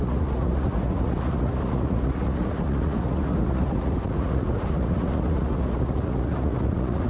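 Steady wind rushing over the microphone along with the road noise of a vehicle driving at highway speed.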